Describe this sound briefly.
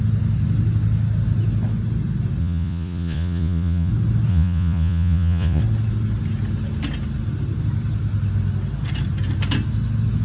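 A steady low engine hum, like a vehicle idling, with a few scattered light clicks and taps over it.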